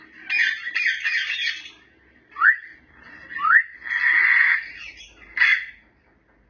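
African grey parrots calling: a run of harsh, rasping squawks, then two short rising whistles, then a loud harsh squawk and one more short call, with a brief lull near the end.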